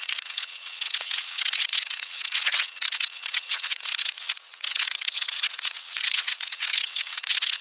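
Dense crinkling, rustling and clicking of PC parts, plastic bags and paper being handled during assembly of a computer, with a faint steady high tone underneath.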